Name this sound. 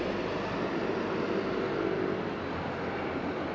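train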